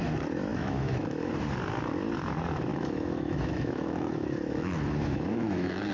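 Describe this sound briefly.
Several dirt bike engines revving hard during an arenacross race, their pitch rising and falling with the throttle, several at once.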